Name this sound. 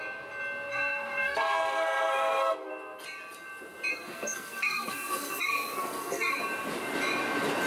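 passenger train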